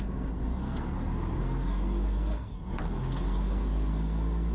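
Fishing boat's engine running with a steady low hum, with a single sharp knock about three seconds in.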